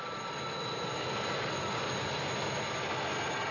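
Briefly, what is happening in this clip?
A double-stack intermodal freight train rolling past with a steady rumble. Its wheels squeal in long, steady high-pitched tones, typical of flange squeal on a tight curve.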